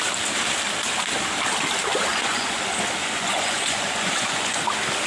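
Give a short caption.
Small stream running with a steady wash, under scattered footsteps on stones and rustling of bamboo leaves as someone picks their way along the streambed.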